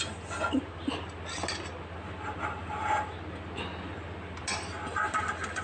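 Fingers rubbing ghee around the inside of a metal cake tin: soft scrapes and light clinks of the tin as it is handled, with a few sharper knocks near the end.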